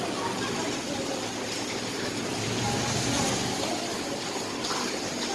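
Steady sizzling hiss from a hot dosa griddle while the vegetable filling is mashed and spread across the dosa.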